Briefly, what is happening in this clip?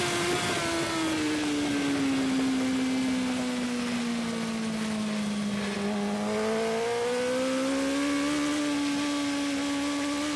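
Suzuki GSX-R1000 K5's inline-four engine at racing speed, heard on board with wind rush.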